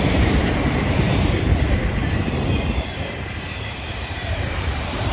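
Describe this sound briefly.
Florida East Coast freight train's cars rolling past close by.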